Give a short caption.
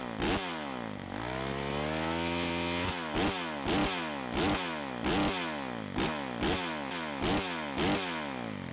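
2023 Yamaha YZ450F single-cylinder four-stroke engine through its stock exhaust, idling with a fast, even firing patter.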